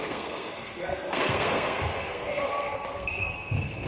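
Badminton play in an indoor hall: two sharp racket-on-shuttlecock hits about two seconds apart, each ringing on in the hall's echo, with short squeak-like tones between them.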